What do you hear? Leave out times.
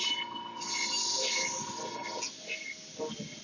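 Airbrush spraying acrylic paint in a series of short hisses.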